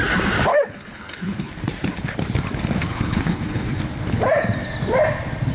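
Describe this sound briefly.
Loose horses galloping and cantering, their hoofbeats drumming on soft sandy ground.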